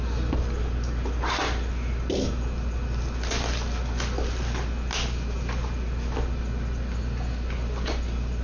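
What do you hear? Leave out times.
Plastic shrink-wrap being torn and crinkled off a sealed trading-card box, and the cardboard box opened.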